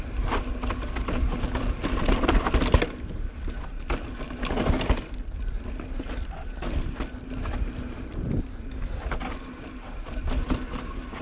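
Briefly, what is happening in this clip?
Mountain bike descending a loose dirt forest trail at speed: tyres rolling through the loam and the bike clattering over bumps.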